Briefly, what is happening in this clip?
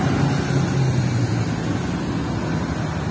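Steady city street traffic.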